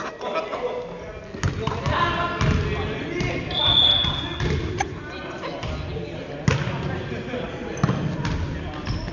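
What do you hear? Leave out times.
Voices talking indistinctly in the background, with scattered sharp knocks throughout.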